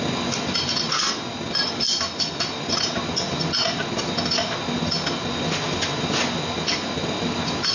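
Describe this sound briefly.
Irregular sharp metallic clinks and taps of steel on steel as a large flange is clamped and set up in a big lathe's jaw chuck by hand.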